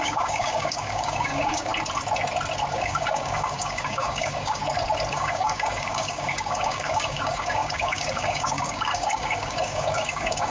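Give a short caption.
Water trickling and bubbling steadily, full of small splashes and drips, as from a tank filter or aerator running.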